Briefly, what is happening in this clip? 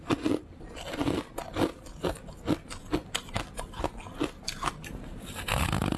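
Bites into and chewing of a block of yellow foam ice: dense, crisp crunching and crackling, with a few louder bites standing out from the steady chewing.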